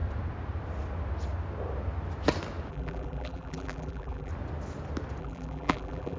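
Tennis rally on a hard court: sharp pops of racquets striking the ball, the loudest about two and a half seconds in and another about five and a half seconds in, with fainter ball hits and bounces between, over a steady low hum.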